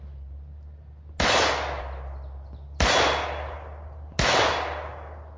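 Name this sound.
pistol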